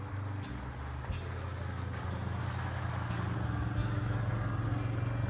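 A four-wheeler (ATV) engine running at low speed behind a dog team, growing louder through the middle and cut off abruptly at the end.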